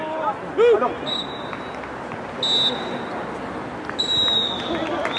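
A referee's whistle blown three times, two short blasts and then a longer one, with players shouting on the pitch, one loud shout about half a second in.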